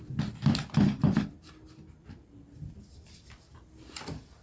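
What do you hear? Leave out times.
Hard plastic toy food and utensils clicking, tapping and rattling as they are handled.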